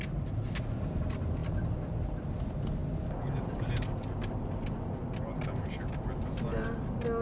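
Car driving along an open road, heard from inside the cabin: a steady low rumble of engine and tyres, with scattered light clicks. A voice comes in briefly near the end.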